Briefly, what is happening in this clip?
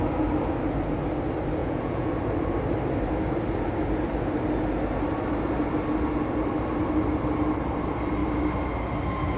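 MTR M-Train heard from inside the car while running underground: a steady rumble of wheels on rail, with the whine of the traction motors drifting in pitch.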